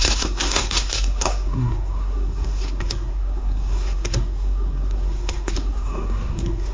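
A trading-card pack wrapper (a 2012-13 Panini Classic Signatures hockey pack) being torn open and crinkled for about two seconds. Then quieter handling of the cards, with a few light clicks.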